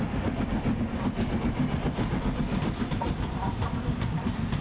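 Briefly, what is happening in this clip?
Steam-hauled passenger train running past: the Southern Railway 'Schools' class three-cylinder 4-4-0 No. 926 'Repton' and its coaches making a steady, loud noise on the track as the carriages roll by.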